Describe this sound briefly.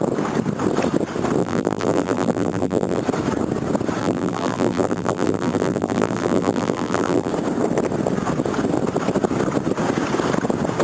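Steady rushing noise of wind and choppy lake water, even throughout with no pitched engine tone.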